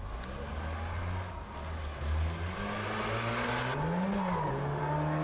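Car engine revving hard: a low rumble, then a climb to a peak about four seconds in, a quick drop, and revs held steady and high as the car slides around.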